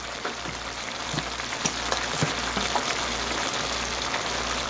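Chicken pieces in a spicy red sauce sizzling in a shallow pan on the heat, an even hiss with scattered small pops.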